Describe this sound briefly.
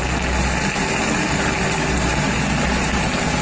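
Thick curry paste sizzling and bubbling in oil in a pot, a steady frying sound.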